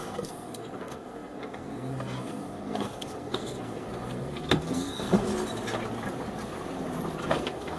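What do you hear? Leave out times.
Cabin noise of a 4x4 driving slowly down a rough, overgrown green lane: engine running.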